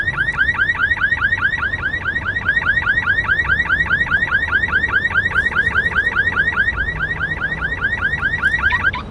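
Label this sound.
car alarm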